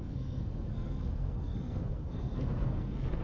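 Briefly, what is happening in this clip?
Velomobile rolling along the road: a steady low rumble of tyres and wind on the shell.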